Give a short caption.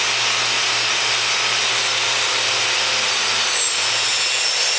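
Electric angle grinder with an abrasive disc grinding a steel plate.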